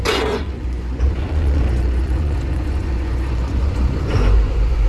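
Boat engine running steadily under way. About four seconds in its note changes and it grows a little louder.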